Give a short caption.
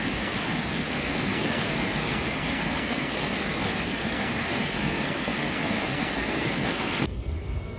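Shallow water running over concrete steps in a steady rushing flow.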